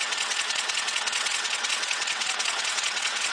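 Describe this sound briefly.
CNC three-axis brush-making machine tufting round hair brushes, running with a steady, rapid mechanical clatter of its tufting strokes.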